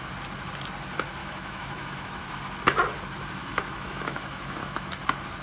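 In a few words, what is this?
cordless drill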